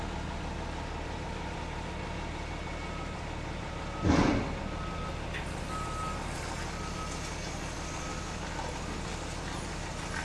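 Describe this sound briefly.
Diesel engines idling steadily while a forklift handles a skidded aluminum coil on a flatbed trailer, with several heavy knocks and clanks.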